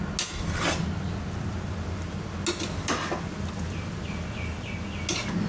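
A metal serving spoon clinking against the rim and sides of an aluminium pressure cooker while cooked rice is stirred and fluffed, with about five sharp, separate knocks.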